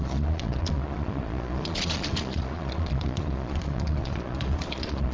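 Foil drink-powder sachet crinkling and crackling as fingers handle it, in a run of quick irregular clicks that is densest about one and a half seconds in.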